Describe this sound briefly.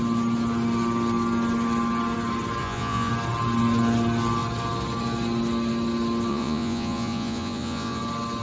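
Hydraulic power unit of a horizontal scrap-metal baler running: the electric motor and hydraulic pump give a steady hum with a pitched whine.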